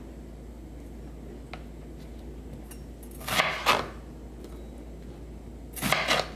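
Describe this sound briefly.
Chef's knife slicing a red onion on a plastic cutting board. A few separate cuts come first.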